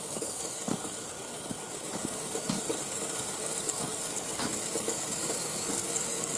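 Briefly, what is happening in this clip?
Axial SCX10 radio-controlled crawler truck driving over a dirt trail: its electric motor and gears whine.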